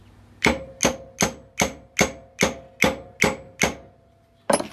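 Hammer tapping lightly on the underside of a drill press chuck: nine evenly spaced metal taps, about two and a half a second, each with a short ring, then two quick taps near the end. This is the chuck being driven onto its spindle taper after being warmed to expand it.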